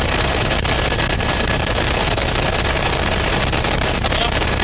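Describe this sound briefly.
Helicopter cabin noise in flight.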